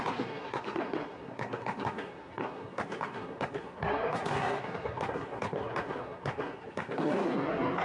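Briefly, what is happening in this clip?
Fireworks display going off.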